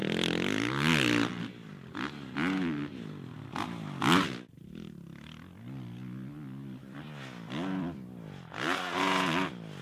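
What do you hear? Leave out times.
Motocross dirt bikes lapping a supercross track. The engines rev up and fall off again and again as the riders throttle through jumps and corners, with several loud full-throttle pulls.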